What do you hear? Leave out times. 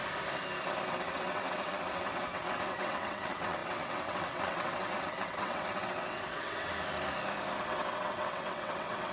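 Abrasive chop saw with a 14-inch red Saitej metal-cutting wheel grinding steadily through a solid round steel bar.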